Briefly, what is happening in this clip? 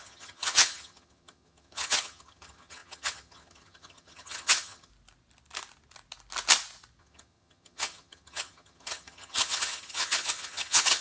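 Plastic 3x3 puzzle cube being turned quickly by hand: runs of rapid clacking and clicking as the layers snap round, broken by short pauses.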